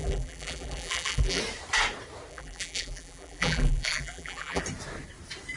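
A European badger scrabbling and nibbling at a person's clothed leg and hand on a fabric sofa: irregular soft clicks, scuffs and fabric rustling, with sharper clicks about one and a half and three and a half seconds in.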